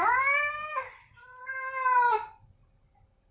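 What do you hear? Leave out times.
Male cat meowing loudly.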